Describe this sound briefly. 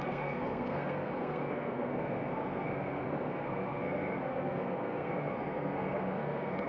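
110 mm-spindle CNC horizontal boring mill running, machining a large steel ring: a loud, steady mechanical noise with a faint high whine that comes and goes.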